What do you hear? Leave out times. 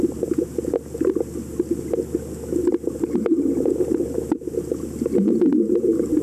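Muffled underwater ambience picked up by a submerged camera.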